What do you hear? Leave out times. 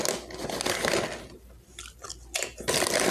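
Ridged potato chips crunched and chewed close to the microphone, in two long spells of crackly crunching with a short pause between. The foil chip bag crinkles as a hand reaches into it.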